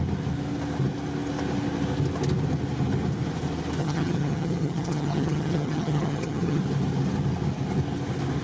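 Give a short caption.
Off-road 4x4's engine running steadily as the vehicle drives through mud, heard from on board, with scattered clicks and rattles.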